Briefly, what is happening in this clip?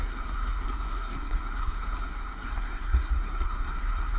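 On-board dirt bike engine running as the bike rides over rocks and wet leaves.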